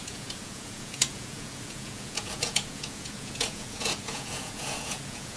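Utility knife blade slicing the tape seal along the edge of a cardboard kit box. Faint scattered clicks and short scraping strokes as the box is handled and cut.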